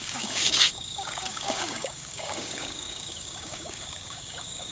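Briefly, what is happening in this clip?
Water splashing and sloshing as people wade and grope with their hands through a shallow muddy pond.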